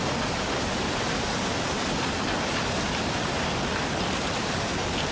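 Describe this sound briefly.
Tsunami floodwater surging through a town: a loud, steady rushing of water with no letup.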